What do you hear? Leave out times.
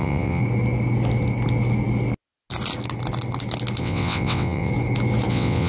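Clear plastic sticker film crackling and crinkling as it is handled and peeled from its sheet: a quick run of sharp crackles that thins into a softer rustle, over a steady background hum with a faint high whine.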